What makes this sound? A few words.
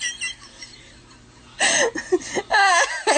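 voice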